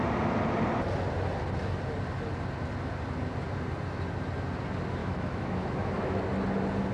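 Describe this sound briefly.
A parked fire engine's motor running steadily, a constant drone with several steady tones, over outdoor street noise.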